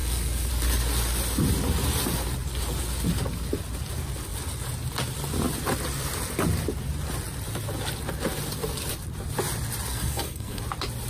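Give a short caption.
Rummaging through trash in a dumpster: scattered knocks and clicks of items being moved and handled, over a steady low rumble.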